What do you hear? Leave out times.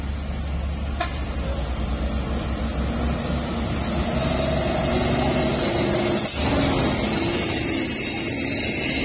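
Heavy diesel engines running steadily.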